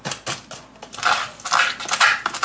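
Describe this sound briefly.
Crinkling and rustling of a herb packet in many short, irregular bursts as an eight-herb mixture is tipped out of it.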